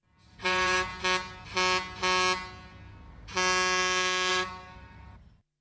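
Air horn sounding five blasts: four short ones in the first two and a half seconds, then a longer fifth of about a second. A low rumble runs beneath the blasts.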